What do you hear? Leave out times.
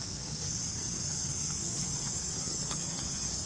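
Steady high-pitched insect chorus, with a low steady hum beneath and a few faint clicks.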